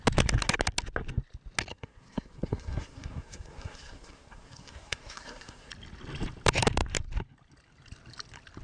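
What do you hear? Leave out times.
Hooked bluefish being reeled in on a conventional reel, splashing at the water's surface.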